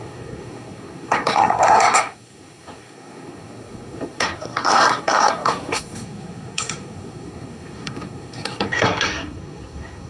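A metal knife and a cake server scrape and click against a ceramic plate as a caramel flan is sliced and a slice is pried loose. The sounds come in a few short bursts of clicking and scraping.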